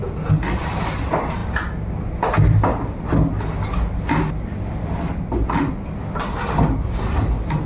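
Cardboard packaging being handled: the cardboard insert tray of a box scraping and rustling as it is lifted out, with irregular knocks of parts against the box and desk, the loudest a little over two seconds in.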